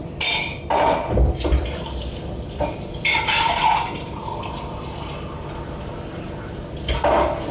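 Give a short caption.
Kitchen clatter: a glass, spoon and dishes clinking and knocking on a counter.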